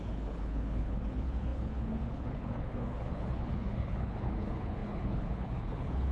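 Steady road traffic: vehicle engines running with a low rumble under an even haze of road noise.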